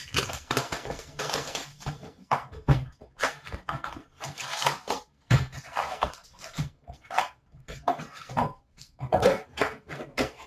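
Plastic shrink-wrap on a hockey card box crinkling and tearing as it is pulled off, then the cardboard box and foil card packs rustling and knocking as the box is opened and the packs are handled. Dense crackling with brief pauses.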